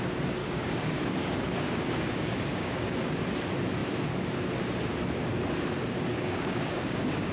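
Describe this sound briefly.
Steady rushing noise of a ferry's churning propeller wake and wind over the deck, with a faint steady hum underneath.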